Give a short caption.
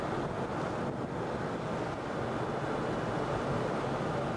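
Wind rushing over the microphone on a moving ship's deck.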